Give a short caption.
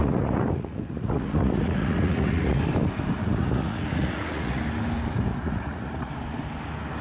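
Road traffic on a busy main road driving over a railway level crossing just after the barriers rise: cars, a van and lorries passing close by one after another, their engine and tyre noise swelling and fading.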